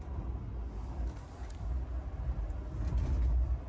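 Passenger train running at speed, heard from inside the carriage: a steady low rumble of the wheels and running gear, swelling louder about three seconds in.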